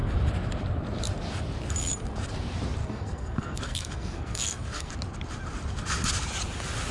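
Scraping and rubbing from a spinning rod and reel being handled, with scattered short clicks, over a steady low rumble.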